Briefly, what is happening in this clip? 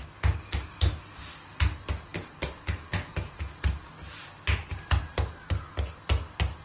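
Palms patting a ball of maize-flour (makki) dough flat on a cloth.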